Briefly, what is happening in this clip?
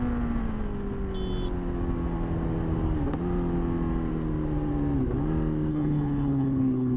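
Kawasaki Z900's inline-four through an aftermarket full-system exhaust under hard acceleration, heard from the rider's seat.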